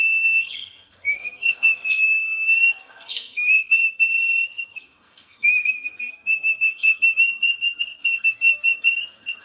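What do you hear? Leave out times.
Caged parakeets calling.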